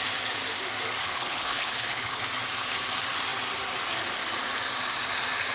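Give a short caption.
Ground-beef and mushroom sauté sizzling and simmering in a frying pan, a steady hiss.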